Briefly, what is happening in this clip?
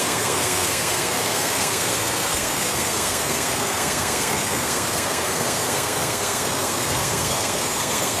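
Heavy rain falling in a downpour: a loud, steady hiss of rain on the ground and wet road.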